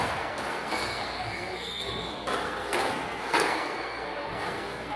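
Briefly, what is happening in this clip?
Squash rally.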